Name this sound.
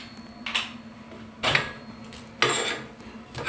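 shower curtain rings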